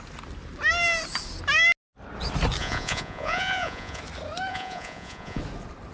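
Stray cats meowing for food, about five meows, the first one falling in pitch. About halfway through the sound drops out for a moment, and just after it there is a single thump.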